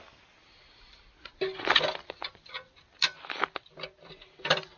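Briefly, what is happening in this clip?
Metal tent-stove parts clinking and clattering as they are handled and fitted together.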